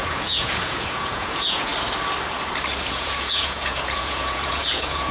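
A bird calling repeatedly, a short falling chirp every second or two, over a steady low hum.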